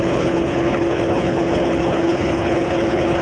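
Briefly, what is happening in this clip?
Combine harvester running while cutting and threshing rice.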